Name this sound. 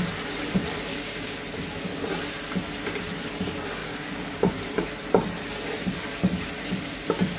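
frying food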